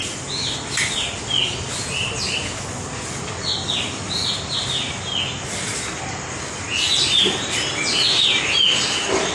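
Birds chirping: many short, high calls overlapping, busiest from about six and a half seconds in.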